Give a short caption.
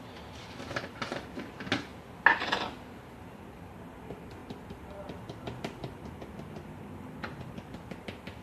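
Spice jars and a plastic spice shaker knocking and clinking against the counter and plate.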